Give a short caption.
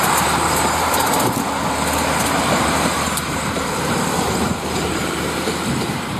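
Queensland Rail 2000 class diesel railmotor set passing close by: its engine running under a steady low hum, with wheels rolling on the track.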